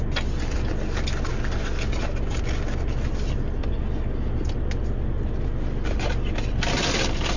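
A steady low drone inside a car cabin, with faint scattered clicks of eating fries. About a second before the end, a short burst of hiss.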